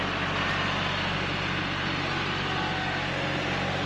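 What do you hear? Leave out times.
Tractor engine running steadily, its pitch shifting a few times, with a few separate knocks and clunks over it.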